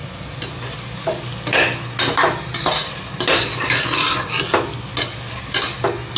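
Metal spatula stirring and scraping prawn masala against the bottom of a pressure cooker pot, irregular strokes about every half second, as yogurt is mixed into the hot masala, with a low sizzle of the frying food underneath.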